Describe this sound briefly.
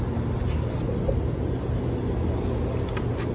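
Small clicks and scrapes of a Daisy Power Line Model 45 CO2 pistol's spring-loaded pellet magazine being handled.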